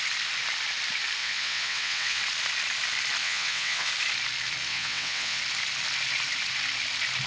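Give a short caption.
Mullet frying in hot oil in a pan, giving a steady sizzle.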